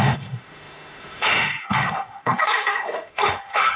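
A series of short metal clinks and knocks, about six in four seconds, as a rusty adjustable wrench, its binding wire and a pair of pliers are handled over a metal tray.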